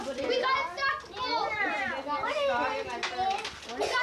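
Several children's high-pitched voices talking and calling out over one another, with no clear words.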